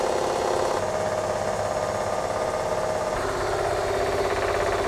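Reverse-osmosis watermaker's electric motor and high-pressure pump running on a test, a loud steady mechanical hum. Its tone drops a little lower just past three seconds in.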